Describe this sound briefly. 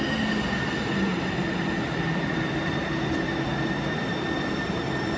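Sound Transit Link light rail train, a Kinkisharyo light rail vehicle, pulling into an underground station platform and slowing to a stop. A steady rumble of wheels and motors runs under a high whine.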